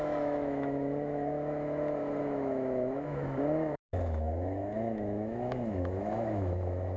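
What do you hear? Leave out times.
Lada Niva engines revving hard as the 4x4s drive through mud and up a slope.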